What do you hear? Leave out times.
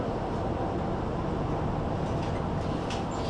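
City bus in motion heard from inside: steady engine and road rumble, with a few short clicks and rattles.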